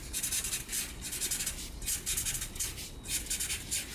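Felt-tip marker scribbling on paper: a quick run of short, faint strokes as an area is shaded in.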